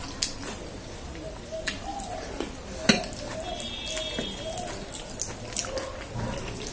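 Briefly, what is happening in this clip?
Close-miked wet eating sounds: chewing, lip smacks and mouth clicks as khichdi is eaten by hand, with soft squishing of rice mixed by fingers on a steel plate.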